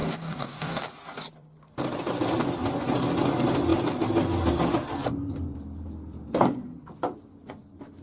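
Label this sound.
drill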